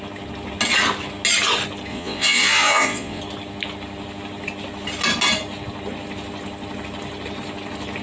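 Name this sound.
spatula stirring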